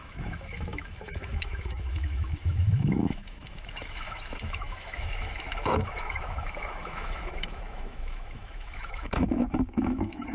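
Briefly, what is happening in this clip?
Underwater ambience heard through a camera's waterproof housing: irregular low surges of water moving past, with scattered sharp clicks.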